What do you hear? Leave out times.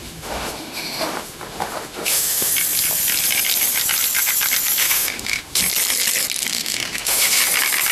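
Aerosol spray-paint can: the mixing ball rattles as the can is shaken.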